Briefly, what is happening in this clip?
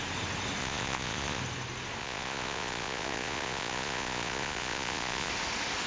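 Steady rushing noise of a flood-swollen creek running high and fast, with passing road traffic.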